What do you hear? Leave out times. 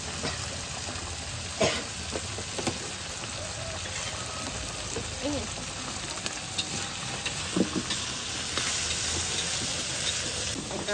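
Food frying and sizzling in a wok while a metal spatula stirs it, with scattered scrapes and clicks of the utensil against the pan.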